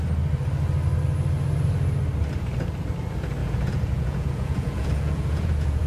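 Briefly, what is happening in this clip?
Scania L94UA articulated bus's diesel engine and drivetrain heard from inside the passenger saloon while under way.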